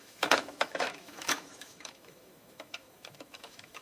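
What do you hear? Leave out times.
Irregular light clicks and taps.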